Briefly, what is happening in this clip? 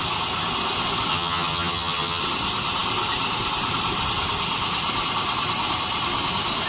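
Ride-on miniature railway train running along its narrow-gauge track: a steady rumble and hiss of the small wheels on the rails, with a few faint clicks late on.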